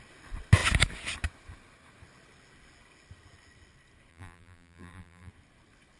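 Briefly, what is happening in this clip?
Surf washing and breaking against jetty rocks.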